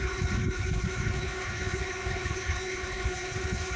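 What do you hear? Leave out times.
DJI Mini quadcopter hovering side-on, its four propellers giving a steady screech of several held tones with interference between the propellers that makes a loud, beating sound. Gusts of wind rumble on the microphone underneath.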